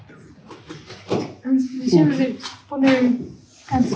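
Speech: a person talks briefly from just over a second in, after a moment of low background noise.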